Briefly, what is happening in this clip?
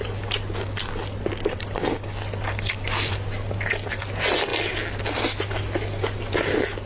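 Close-miked biting and chewing of braised beef ribs: wet mouth sounds and many small clicks and smacks as the meat is bitten off the bone and chewed, over a steady low hum.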